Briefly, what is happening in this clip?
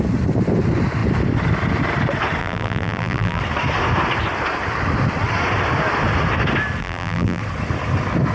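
Engine of a 4x4 Chevy Blazer running while the truck sits stuck in deep mud and is winched out, with heavy wind noise on the microphone.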